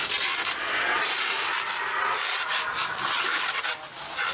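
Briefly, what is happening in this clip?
Fire hose jet spraying water onto a burning wooden shed: a loud, steady hiss of water and steam with irregular crackles.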